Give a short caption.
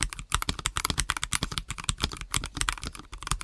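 Typing on a stock GAS67 mechanical keyboard with Akko Starfish switches and Terra PBT dye-sub Cherry-profile keycaps.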